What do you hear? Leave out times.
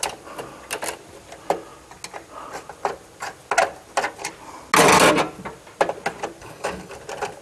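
Irregular small clicks, ticks and rattles of cables and leads being handled and pushed back into an electrical switchboard.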